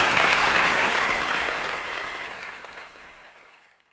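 Audience applauding, dying away steadily until it is gone near the end.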